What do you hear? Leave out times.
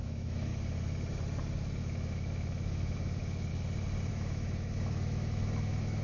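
A touring motorcycle's engine running steadily on the move, heard from the rider's seat with wind rush over the fairing. The engine note dips briefly a few times as the throttle eases.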